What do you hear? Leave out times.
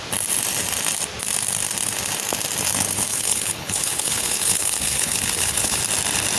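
Electric arc welding on steel: a steady crackling hiss from the arc. It stops and restarts several times as the welder breaks off and strikes the arc again.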